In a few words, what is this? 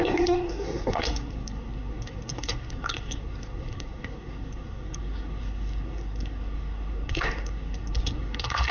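pouring ingredients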